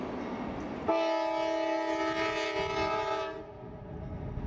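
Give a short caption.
Air horn on a Norfolk Southern GE Dash 9-44CW diesel locomotive sounding the grade-crossing signal: two long blasts, a short one and a long one.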